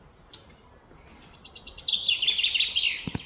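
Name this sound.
bird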